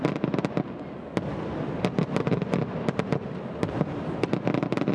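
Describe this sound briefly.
Aerial fireworks display: many sharp bangs in quick, uneven succession over a continuous noise of bursting shells.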